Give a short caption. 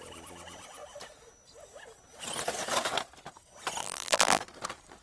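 An Axial SCX10 RC rock crawler's electric motor and gears whine as it climbs over rock.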